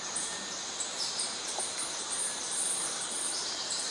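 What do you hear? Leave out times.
Amazonian rainforest insect chorus.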